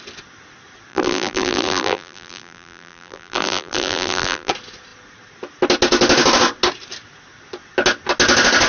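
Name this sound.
power drill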